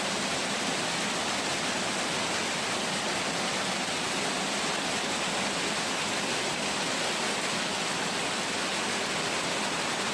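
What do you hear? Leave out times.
Heavy-rain floodwater pouring down concrete steps and gushing in a steady, loud rush of splashing water, with the downpour itself mixed in.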